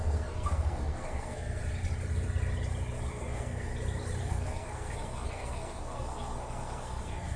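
Aquarium filter running: a steady trickle of water over a low, even hum.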